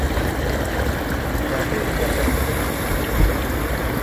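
Hot spring water flowing steadily over rocks, an even rushing sound.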